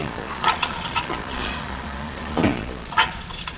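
Brake pedal being pumped to bleed the brakes through a speed bleeder: two dull knocks about two and a half seconds apart, with lighter clicks between them.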